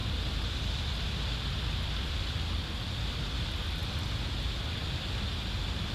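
Wind on an outdoor camera microphone: a steady low rumble with an even hiss above it.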